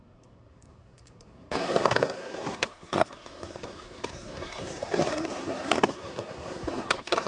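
A skateboard rolls over rough, cracked concrete, starting suddenly about two seconds in. The wheels give a continuous gritty rumble, broken by several sharp clacks from the board that bunch together near the end.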